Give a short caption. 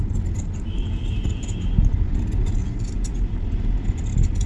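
Large tailoring scissors cutting through cotton blouse fabric: scattered small clicks of the blades and handling of the cloth.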